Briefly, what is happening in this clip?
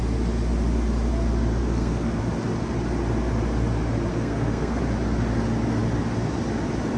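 Steady low rumble of a Hankyu electric train running, with a faint hum over it and no sharp clicks or changes.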